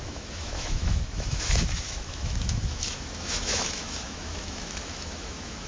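Wind buffeting a head-mounted camera's microphone as a steady low rumble, with a few irregular crunching rustles in dry leaf litter between about a half and three and a half seconds in.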